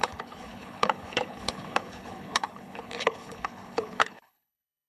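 Wire whisk clinking against a stainless steel mixing bowl while cake batter is stirred, as irregular sharp taps a few times a second. The sound stops abruptly about four and a half seconds in.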